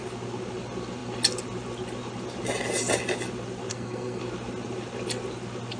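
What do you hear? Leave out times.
Instant ramen noodles slurped and chewed.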